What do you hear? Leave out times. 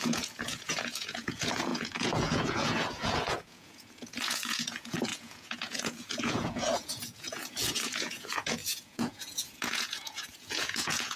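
Dyed gym chalk, reformed chalk hearts and blocks, being crushed and crumbled by hand.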